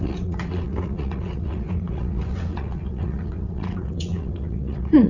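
Two people quietly chewing yogurt-coated pumpkin spice shortbread cookies: faint crunches and mouth sounds over a low steady hum. A short falling vocal hum comes near the end.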